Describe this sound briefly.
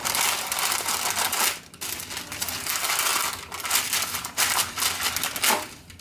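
Baking paper crinkling and rustling while slabs of set chocolate bark are cracked apart by hand, with pieces clicking onto a plate. The crackling is dense and busy.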